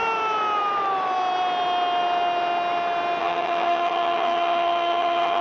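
A football commentator's long held goal shout: one sustained call that slides down a little at the start, then holds a steady pitch.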